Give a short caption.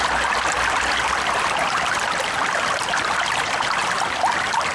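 Stream water running over rocks: a steady rushing and babbling splash with no let-up.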